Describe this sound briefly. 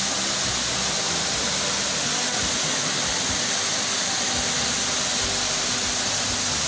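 Waterfall rushing steadily as water pours down over rock close by, a constant full hiss.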